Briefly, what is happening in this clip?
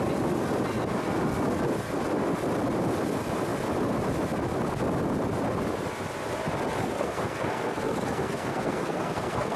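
Speedboat under way at speed: its Yamaha outboard motor running steadily under the rush of water and spray from the wake, with wind buffeting the microphone.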